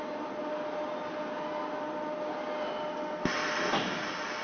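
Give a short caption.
Car-factory assembly-line machinery running with a steady hum and a couple of thin steady tones.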